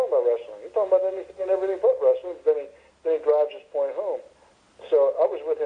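Speech only: a man talking steadily, with a thin, phone-like sound.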